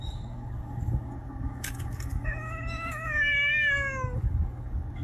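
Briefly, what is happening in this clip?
A cat giving two long, wavering warning yowls.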